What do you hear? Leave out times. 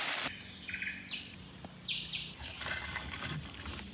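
Tropical rainforest ambience: a steady high drone of insects with occasional bird chirps. It is broken by a few sharp knocks and short rustling bursts.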